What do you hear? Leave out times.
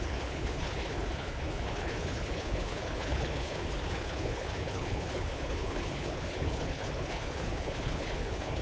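Steady rushing of river water pouring over a low weir and running through the rapids below it.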